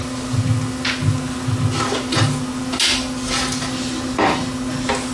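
Scattered light clicks and knocks of hands handling a turntable chassis and small tools, with two sharper knocks about two and a half and four seconds in, over a faint steady hum.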